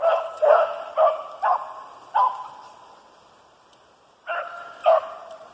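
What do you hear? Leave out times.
Rabbit hounds barking in quick strings of barks.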